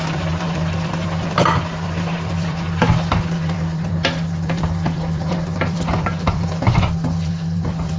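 Wooden spatula stirring rice and stock in an enamelled pan, with scattered small scrapes and knocks against the pan and a light sizzle. There is one sharp knock about one and a half seconds in, over a steady low hum.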